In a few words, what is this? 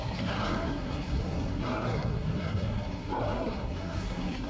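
bicycle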